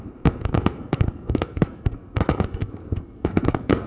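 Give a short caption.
Fireworks display heard from about a kilometre away: aerial shells bursting one after another.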